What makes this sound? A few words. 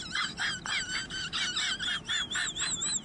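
dog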